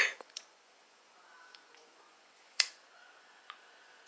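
A short breathy sound near the start, then a few faint, scattered clicks and taps from handling a hand-held phone.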